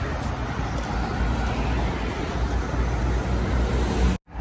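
Steady low rumbling noise with no clear tone, broken by a brief dropout to silence near the end.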